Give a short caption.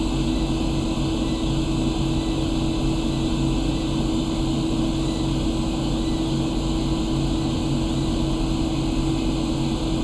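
Steady low hum of room background noise, a fan-like drone with a faint steady tone.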